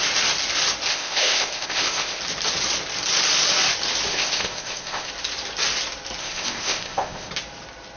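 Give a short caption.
Unboxing handling noise: a cardboard box being handled and opened.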